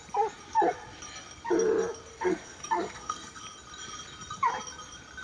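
Dog barking in short, spaced barks, about eight in all, with one longer bark about one and a half seconds in.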